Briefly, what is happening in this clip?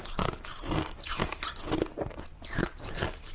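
Crushed ice being bitten and chewed, a dense run of loud crackling crunches that keeps going throughout, picked up close by a clip-on microphone at the eater's neck.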